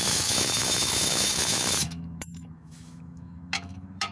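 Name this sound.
cordless ratchet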